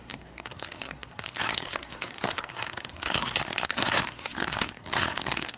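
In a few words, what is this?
snack bag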